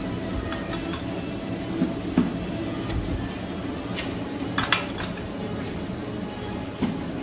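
Kitchen utensils clinking and knocking against dishes and pans, a few scattered strikes with a cluster near the end, over a steady low hum.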